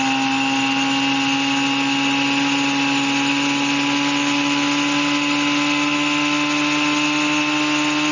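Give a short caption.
Boat engine running at high revs.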